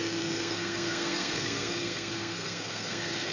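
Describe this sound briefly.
Upright vacuum cleaner running over heavily soiled carpet, a steady motor hum under the hiss of its airflow.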